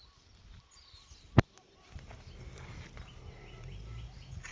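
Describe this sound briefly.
Outdoor ambience with wind buffeting the microphone and faint, repeated bird chirps in the background.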